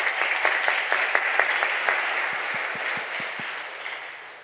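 Audience applauding, a dense patter of many hand claps that slowly dies away near the end.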